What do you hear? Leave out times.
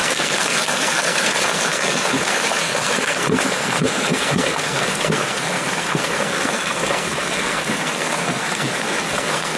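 Small hill stream trickling steadily through a narrow, grassy channel.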